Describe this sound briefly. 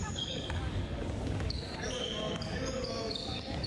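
Basketball being dribbled and bounced on a hardwood gym floor, with short high sneaker squeaks and many knocks as players run the court. Spectators' voices carry through the echoing gym.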